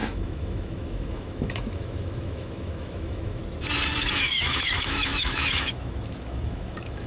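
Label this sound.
pouring liquid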